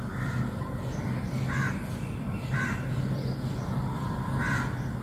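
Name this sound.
animal call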